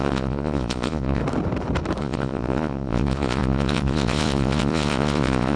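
Strong wind buffeting the microphone over the rumble of heavy storm surf breaking and foaming over rocks. The noise swells louder and hissier a little past halfway.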